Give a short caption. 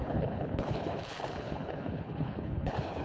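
Dense, continuous crackling and popping of many fireworks and firecrackers going off at once.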